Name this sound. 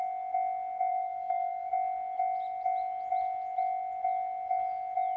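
level crossing bell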